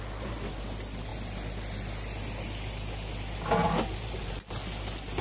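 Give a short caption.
Water rushing and churning through a breach in a beaver dam: a steady rush of noise.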